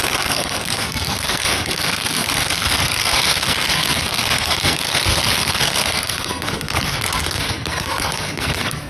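Consumer ground-fireworks fountain spraying sparks, with a dense, continuous crackling hiss. It is followed by a quick run of sharp cracks about two seconds before the end, after which it dies down.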